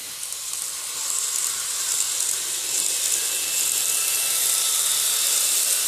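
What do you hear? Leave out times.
N-gauge model train (651 series coupled to an E353) running along its track.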